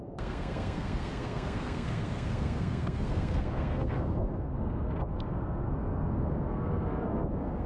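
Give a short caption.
Rushing whitewater and waterfall noise heard up close as a kayak runs the lip of the falls. It starts muffled.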